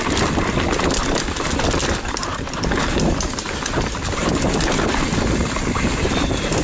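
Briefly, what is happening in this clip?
Mountain bike ridden fast down a dirt trail, heard from the rider's camera: tyre noise on dirt with a constant clatter of chain and frame rattling and knocks over bumps, and wind on the microphone.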